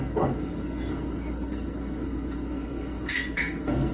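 Kitchen handling sounds: a sharp knock of something set down hard right at the start, a smaller one just after, then two short, high scraping hisses near the end.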